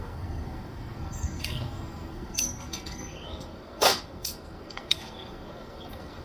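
About half a dozen short clinks and knocks of kitchen utensils, the loudest about three and a half seconds in, over a steady low hum of street noise.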